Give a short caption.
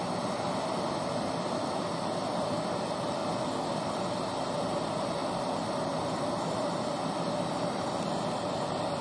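Hand torch made for MAPP gas, a Hotery HZ-8389, burning bottled LPG, its flame running with a steady hissing rush while it heats a copper-to-aluminium tube joint for brazing.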